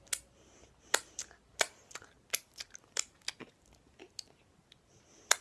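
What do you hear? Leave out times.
Wet lip and mouth smacks from sucking and licking ice cream off fingers.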